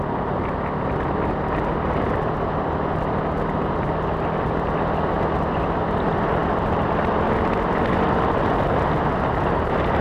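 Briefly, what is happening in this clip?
A vehicle driving along a road that turns from pavement to gravel: engine running with tyre and road noise that grows steadily louder as it goes.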